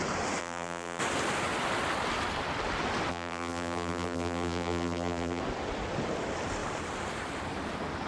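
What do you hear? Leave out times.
Sea surf breaking and washing up a shore.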